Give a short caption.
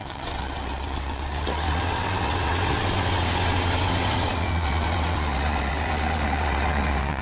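Diesel engine of a wheel loader with log forks, revving up and falling back again and again as it drives and lifts a log.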